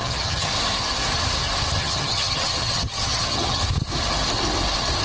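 Chicken wings and gizzards frying in hot oil in a pot: a loud, steady sizzle with a low steady hum underneath.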